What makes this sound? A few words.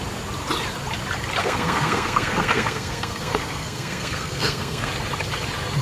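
water splashing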